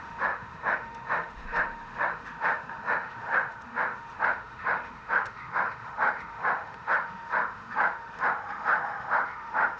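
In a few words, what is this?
model locomotive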